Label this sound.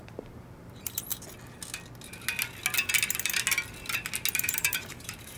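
chime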